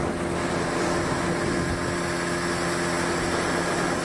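Suzuki 9.9 outboard motor running steadily under way, pushing an inflatable boat across the water, during its break-in run after winter storage.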